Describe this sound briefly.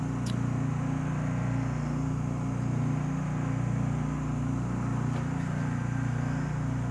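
SST 2200 Turbo vacuum furnace running steadily under vacuum with its heater off during cool-down: an even, low mechanical hum from its vacuum pump and cooling equipment.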